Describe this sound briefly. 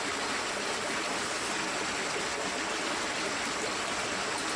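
Steady rushing of flowing stream water, its tone shifting abruptly a few times.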